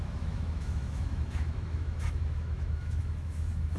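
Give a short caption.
2017 GMC Acadia Denali power liftgate rising on its electric motor after a foot kick under the bumper, over a steady low rumble.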